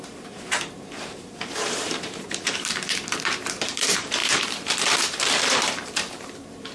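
Thin clear plastic bag crinkling and rustling as hands pull and bunch it, in irregular bursts with a sharp crackle about four seconds in.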